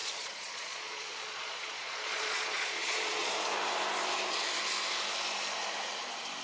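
Engine noise of a passing motor vehicle, swelling about two seconds in and fading near the end.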